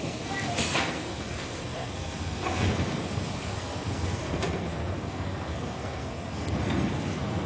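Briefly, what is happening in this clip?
Spinning mouse roller coaster car running along its steel track: a steady rolling rumble of wheels on rail, with a few sharp clacks.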